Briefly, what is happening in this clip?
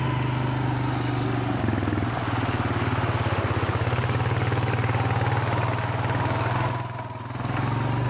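ATV engine running at a steady low trail speed.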